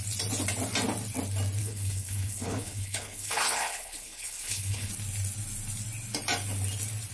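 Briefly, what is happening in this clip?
Garlic cloves and green chillies sizzling in hot oil in a steel kadai, with a metal spatula scraping and clinking against the pan as they are stirred.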